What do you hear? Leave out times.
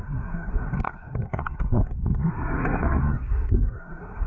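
Water and gurgling bubbles heard through a submerged camera: a heavy, uneven low rumble with gurgles that swell and fade.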